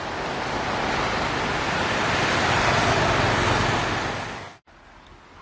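Ocean surf on a beach, a steady rush of noise that builds and then fades out about four and a half seconds in, giving way suddenly to a much quieter background.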